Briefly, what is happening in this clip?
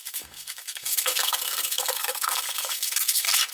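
Electric drill spinning a wire brush against a rusty steel jack part held in a vise.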